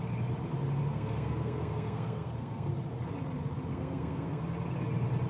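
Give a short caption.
Nissan Diesel KL-UA452MAN city bus's diesel engine pulling away and accelerating, its note climbing in pitch in several steps as it works through the gears.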